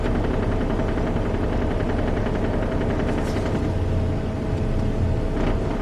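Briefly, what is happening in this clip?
Steady hum and low rumble of a running vehicle engine, with a few faint clicks.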